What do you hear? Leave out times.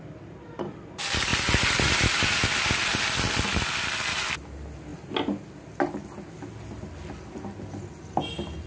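Ground onion and spice paste dropped into hot oil in a kadhai.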